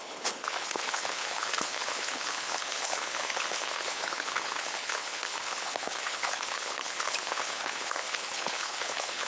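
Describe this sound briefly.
Rain falling.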